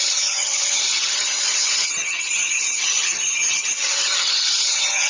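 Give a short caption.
Handheld angle grinder with an abrasive cut-off disc cutting stainless steel railing tube, a loud harsh grinding hiss.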